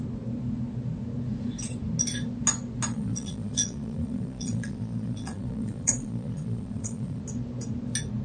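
Eating sounds: many irregular light clicks and clinks, as a utensil meets a dish during a meal, over a steady low hum.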